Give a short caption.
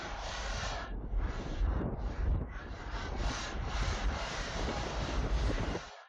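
Heavily distorted audio of a Klasky Csupo logo played backwards.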